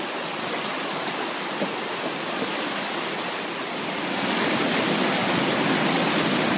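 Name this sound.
river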